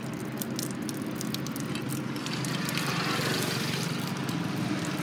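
Whiskey pouring in a stream from an upturned glass bottle and splashing onto a car's door panel and floor.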